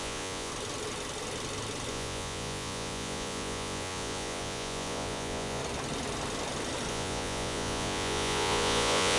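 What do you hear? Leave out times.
Subaru Legacy's EJ25 2.5-litre flat-four boxer engine idling steadily.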